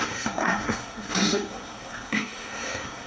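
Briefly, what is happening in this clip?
Kittens playing on a parquet floor: scattered scuffles, taps and knocks at irregular intervals.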